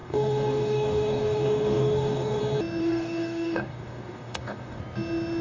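Laguna IQ CNC router's stepper motors whining at a steady pitch as the gantry is jogged across the table, then switching to a lower steady whine about two and a half seconds in. A couple of clicks follow, and the lower whine returns briefly near the end as the axes are jogged again.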